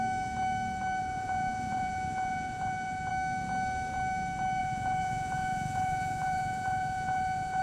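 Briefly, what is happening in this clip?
Railway level-crossing warning alarm sounding continuously: one steady ringing tone with a rapid pulsing beat, over the low rumble of road traffic. It warns that a train is approaching the crossing.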